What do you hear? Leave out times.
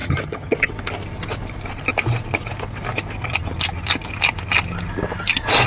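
Close-miked eating: a person chewing and smacking with the mouth open, taking in boiled dumplings from broth and slices of braised pork belly, with sharp irregular clicks of chopsticks and mouth noises throughout.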